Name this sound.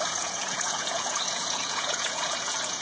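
garden fountain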